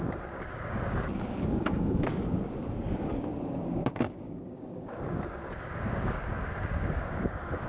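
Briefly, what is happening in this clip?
Skateboard wheels rolling on a concrete skatepark, with a few sharp clacks as the board is popped into tricks and landed.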